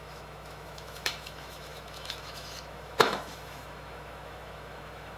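Small cardboard eyeshadow box and compact being handled and opened: a light click about a second in, a little faint fiddling, then one sharp click about three seconds in, over a steady low hum.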